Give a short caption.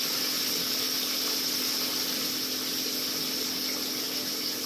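Steady sizzling hiss of food frying on the stove.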